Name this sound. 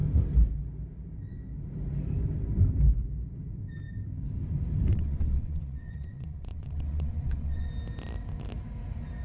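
car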